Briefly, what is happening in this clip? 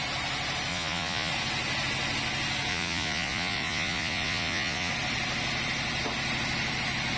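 Band sawmill running steadily with an even low hum while its blade rips a teak slab lengthwise into boards.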